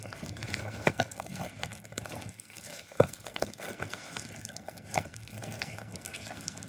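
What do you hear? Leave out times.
Wet gym chalk paste being mixed and squeezed by gloved hands in a bowl: dense, irregular crackling with a few sharper clicks.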